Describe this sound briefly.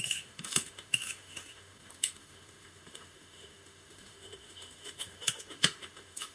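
Close-miked chewing of fried chow mein noodles: many small, sharp wet mouth clicks, with a fork clinking and scraping against the plate.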